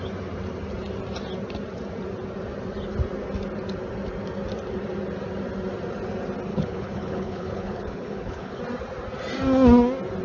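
Honeybees in an open hive giving a steady hum. Near the end a louder buzz swells and wavers in pitch as a single bee passes close by.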